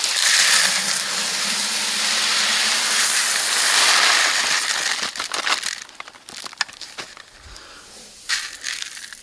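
Mixed cover crop seed (grains, winter peas, clover and rapeseed) poured from a bag into a plastic five-gallon bucket: a steady rushing rattle lasting about five seconds, then scattered ticks as the flow stops.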